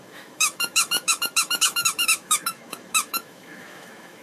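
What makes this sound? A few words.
squeaky toy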